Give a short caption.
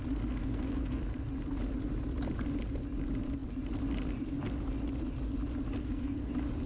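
Mountain bike rolling down a dirt singletrack: tyre rumble and wind on the microphone with a steady buzz.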